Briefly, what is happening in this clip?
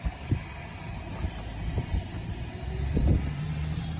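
Vehicle cabin noise while driving on a wet road: a steady low engine hum under tyre and road noise.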